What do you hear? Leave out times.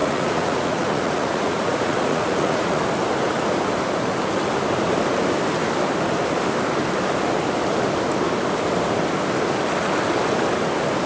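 The Ursul, a fast mountain river, rushing in one steady, unbroken sound of moving water.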